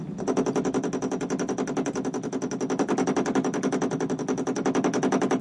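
Myford ML7 lathe turning the outside of a square bar cylinder block with a high-speed steel tool: an interrupted cut, the tool striking the block's corners on every revolution. A rapid, even hammering starts just under half a second in.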